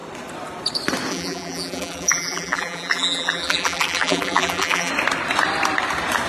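Table tennis rally: the ball clicks sharply off the paddles and the table, about three times a second. It starts with a few knocks at the serve, about a second in, and the steady rally follows from about two and a half seconds in.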